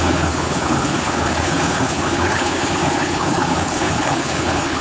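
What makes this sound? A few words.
tracked vehicle engine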